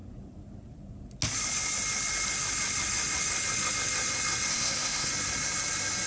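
A sharp plastic click as the LEGO Power Functions battery box switch is flipped, about a second in, then a LEGO Technic electric motor starts and runs steadily, whirring as it turns the plastic gears of a sun and planet gear mechanism.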